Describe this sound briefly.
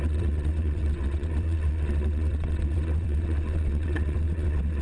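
Wind buffeting a stem-mounted GoPro on a road bike descending at high speed: a loud, steady low rumble.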